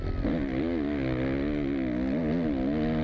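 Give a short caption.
Onboard sound of a Suzuki motocross bike's single-cylinder four-stroke engine at racing pace, revving hard and easing off again and again as it is shifted and throttled through the bumps and corners.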